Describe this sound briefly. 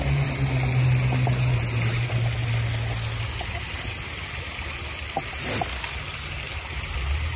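Shallow creek water trickling steadily, with a couple of light knocks as a wooden board and wire-mesh grit sifter are set in the stream.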